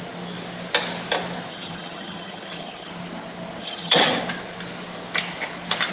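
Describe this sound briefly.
Metal clinks and clicks of hand tools and small fuel-line fittings being handled and fitted: a banjo bolt with steel sealing washers.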